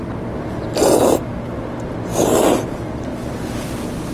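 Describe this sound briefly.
Someone slurping ramen noodles.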